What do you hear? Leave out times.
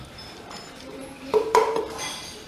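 Metal hand tools and small engine parts clinking and tapping while the fuel injector and throttle body of a Honda CG 150 are unbolted.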